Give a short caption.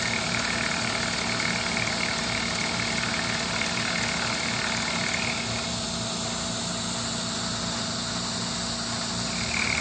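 CNC Bridgeport milling machine's end mill cutting a metal soft jaw, with the spindle turning at a third of its intended speed, which gives chompy cutting noises.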